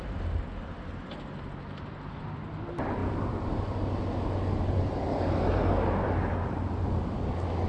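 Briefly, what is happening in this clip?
Wind and tyre noise from an electric bike ridden along a roadside path, with several swells and fades as traffic passes on the road alongside.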